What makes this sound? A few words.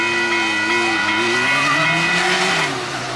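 crossing bell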